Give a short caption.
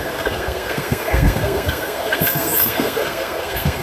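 Passenger train coaches rolling past at speed, their wheels clattering irregularly over the rail joints.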